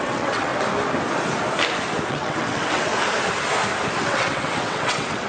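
Ice hockey rink during play: a steady hiss of skates on the ice, with three sharp knocks of sticks and puck, about two seconds in, about five seconds in and near the end.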